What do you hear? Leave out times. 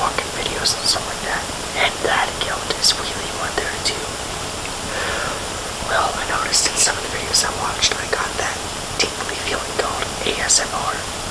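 A person talking in a whisper, a steady flow of breathy, unvoiced words with sharp hissing s sounds.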